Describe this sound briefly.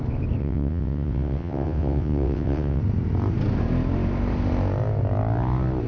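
Single-cylinder ATV engine running under way on a sandy trail, its pitch rising and falling again and again as the throttle opens and closes.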